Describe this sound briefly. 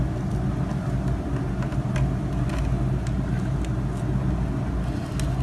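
Light clicks and taps of plastic wiring connectors being handled and pushed home inside a hoverboard's shell.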